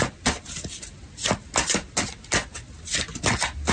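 Tarot cards being handled and shuffled in the hand: an irregular string of faint, quick card clicks.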